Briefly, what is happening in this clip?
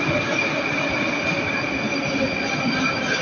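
Moscow Metro 'Sokolniki' retro train, built on 81-717.5A cars, pulling into the station with a rumble and a steady high-pitched wheel squeal.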